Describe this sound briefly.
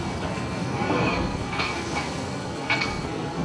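Stormy sea: heavy waves breaking and spray hitting, over a steady, loud rush of wind, with several short louder splashes.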